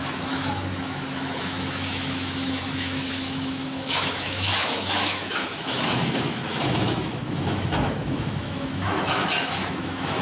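Diesel engines of a tracked excavator and an Eicher dump truck running steadily inside a rock tunnel. From about three and a half seconds in, loose rock muck clatters and rumbles in irregular bursts as the excavator loads it into the truck's tipper body.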